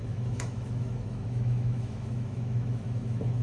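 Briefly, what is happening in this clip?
Steady low hum of commercial kitchen machinery, with about five sharp knocks and clicks as a wooden rolling pin works laminated croissant dough on a stainless steel worktable.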